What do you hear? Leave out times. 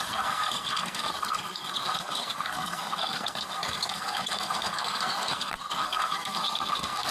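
Lego train's small electric motor whining steadily with a gear and wheel rattle as the train runs along plastic track, heard up close from on board.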